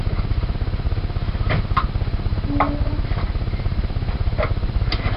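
A few light clicks and taps of router bits being picked out of a plastic bit case and handled, over a steady low hum.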